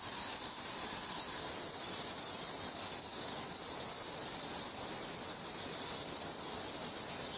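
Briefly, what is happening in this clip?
A colony of bats roosting on a cave ceiling, squeaking and chittering in a dense high-pitched chorus.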